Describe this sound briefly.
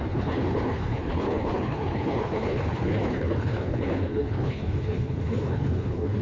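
Electric commuter trains passing close by: wheels clatter steadily over the rail joints as a Tokaido Line E231 series train runs below.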